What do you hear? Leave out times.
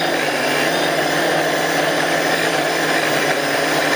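A drone's electric motors and propellers buzzing in flight, heard up close through its onboard camera, the pitch rising and falling several times as the throttle changes.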